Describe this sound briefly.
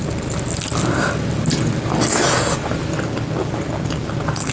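Close-miked eating sounds: chewing and wet lip smacks on a mouthful of pulao and curry eaten by hand, in scattered sharp clicks.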